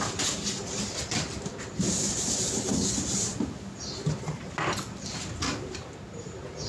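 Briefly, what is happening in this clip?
A whiteboard eraser rubbing across a whiteboard in short strokes.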